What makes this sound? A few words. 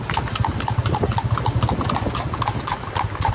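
horse hooves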